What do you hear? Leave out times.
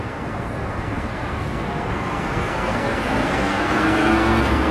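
City road traffic: cars running past on the street alongside.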